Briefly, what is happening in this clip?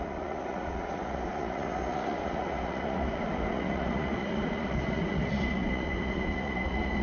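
London Overground electric train slowing to a stop.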